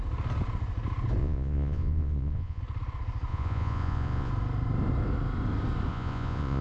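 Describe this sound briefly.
Honda Twister 250's single-cylinder engine running while the motorcycle is ridden.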